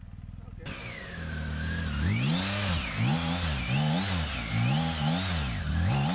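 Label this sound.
motorcycle engine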